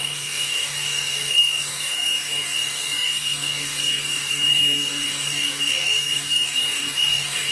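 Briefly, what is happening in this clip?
Micro RC helicopter built on Align T-Rex 150 mechanics with a T-Motor 1502 brushless motor, flying and hovering. It gives a steady high-pitched whine over the even buzz of its spinning rotor blades.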